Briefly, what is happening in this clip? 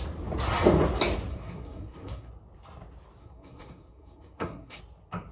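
Manual pallet jack hauling a loaded pallet.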